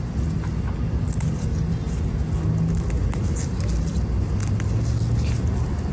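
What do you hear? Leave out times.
Cilantro leaves rustling under a hand working through the plants, with a handful of sharp, brief clicks scattered through, over a steady low rumble.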